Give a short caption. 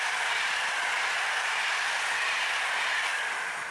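Passenger train coaches passing close by at speed.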